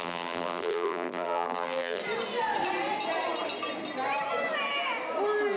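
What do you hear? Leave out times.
A small crowd of spectators shouting and yelling, many overlapping voices rising and falling in pitch.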